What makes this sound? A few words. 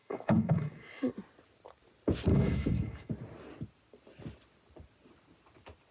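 knocks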